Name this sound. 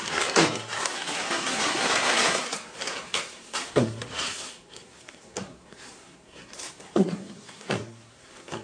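plastic bag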